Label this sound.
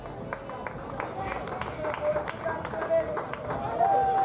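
cricket players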